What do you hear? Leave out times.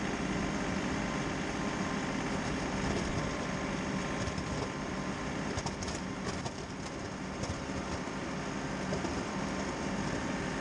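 An engine running steadily.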